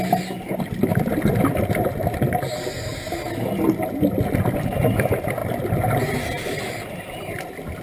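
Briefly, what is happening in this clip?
Scuba regulator breathing heard underwater through a camera housing.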